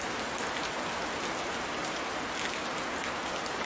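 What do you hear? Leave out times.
Steady rain falling, with many scattered small drop ticks over an even hiss.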